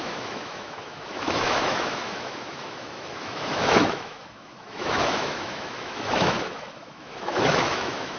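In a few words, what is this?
water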